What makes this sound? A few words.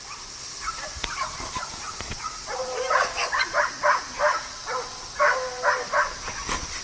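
dog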